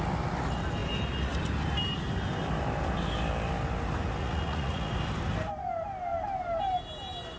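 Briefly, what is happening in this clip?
Road traffic at a busy city intersection: car, scooter and motorcycle engines running and passing in a steady rumble. Short high-pitched tones come and go over it.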